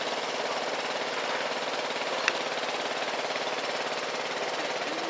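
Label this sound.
construction machinery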